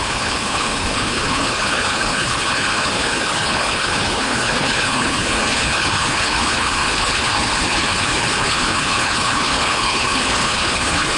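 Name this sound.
rushing water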